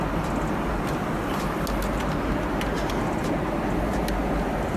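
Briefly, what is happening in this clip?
Steady cabin noise inside a Boeing 777-300ER airliner: an even, low rush of engine and airflow noise, with a few faint clicks scattered through it.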